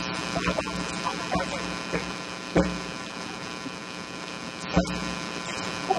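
Steady electrical mains hum and buzz, with a few faint knocks, two of them clearer about two and a half and four and a half seconds in.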